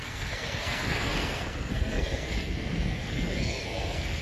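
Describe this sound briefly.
Small waves lapping and washing up on a sandy shore.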